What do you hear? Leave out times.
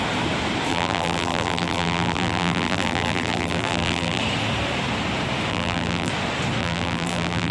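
Steady outdoor noise of wind buffeting the microphone, with street traffic underneath.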